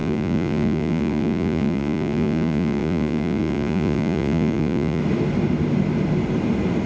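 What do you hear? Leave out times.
Steady cabin noise inside a Boeing 737-800 taxiing after landing: the engines at idle and the air-conditioning, an even low hum.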